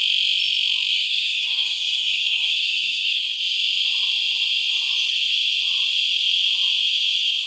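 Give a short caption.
Steady, high-pitched chorus of night insects such as crickets, trilling without a break.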